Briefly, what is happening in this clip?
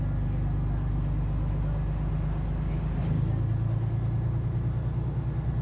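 Diesel railcar's engine running steadily under the floor, heard from inside the train.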